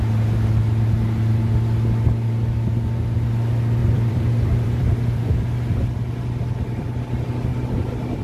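Outboard motor of an aluminium boat running steadily at speed, a constant low drone, with the rush of its wake and wind. It eases off a little over the last few seconds.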